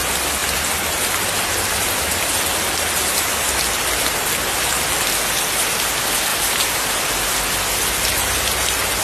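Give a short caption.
Steady rain falling.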